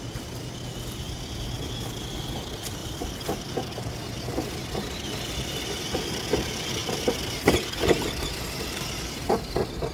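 Tamiya Konghead 6x6 radio-controlled truck running, its electric motor and gears giving a high steady whine over a noisy rumble. Scattered sharp knocks and clatters sound through it, the loudest about seven seconds in.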